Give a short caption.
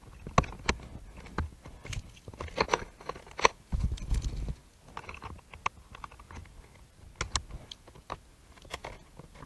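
Plastic wiring-harness plugs being pushed and clicked into a Volvo V40's body control module by hand, with scattered small clicks, knocks and rustling of the wiring.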